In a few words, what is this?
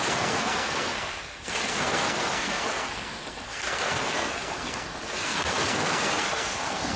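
lake waves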